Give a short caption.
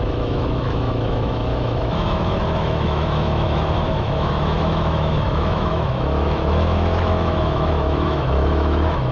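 Yamaha XT250's single-cylinder four-stroke engine running under load as the motorcycle rides off-road, the engine note rising and falling with the throttle.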